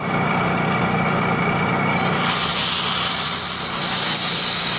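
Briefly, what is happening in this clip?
Milling machine plunging a four-flute 5/8-inch end mill through a clamped stack of aluminum blocks and thin shims.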